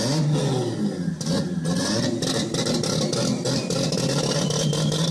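Toyota Supra Mk4's straight-six engine revved in quick blips, then held against a 2-step launch limiter, popping and cracking rapidly from the exhaust while a thin whistle rises slowly in pitch.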